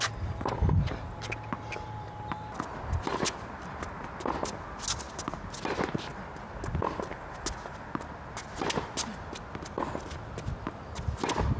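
Tennis ball rally on an outdoor hard court: sharp pops of the ball off the racket strings and court, about one every second or so, with low thuds of footsteps between them.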